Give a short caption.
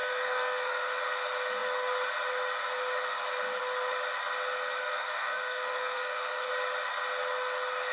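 Vacuum cleaner running continuously at constant speed: a steady rushing hiss of air with a steady motor whine over it, thin in the low end and without change.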